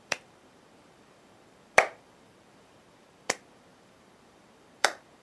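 Hand claps, four sharp single claps about a second and a half apart, the second one the loudest, one clap at each turn of a standing torso-rotation exercise.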